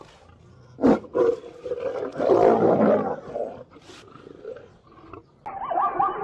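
A lion roaring, strongest about two and a half seconds in and then fading. About five and a half seconds in, a zebra starts a run of short, repeated barking calls.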